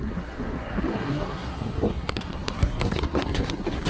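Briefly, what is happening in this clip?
Wind rumbling on the microphone of a moving vehicle.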